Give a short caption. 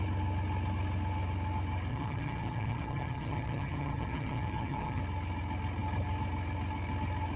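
Tractor diesel engine running steadily with the tractor bogged down in mud.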